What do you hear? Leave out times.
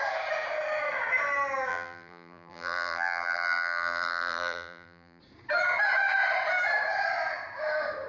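Caged Aseel and Shamo game roosters crowing, loud, in four bouts with several crows overlapping and short pauses between bouts.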